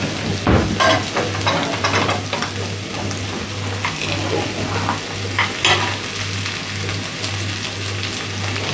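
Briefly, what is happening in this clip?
A metal spoon scrapes and knocks against a frying pan as fried beef is scraped out into a pot of boiling potatoes, over a steady sizzling hiss.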